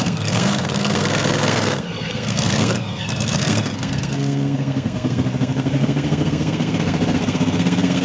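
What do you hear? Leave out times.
Pulling vehicles' engines at full throttle under load. First a pulling truck's engine revs in a choppy, uneven way.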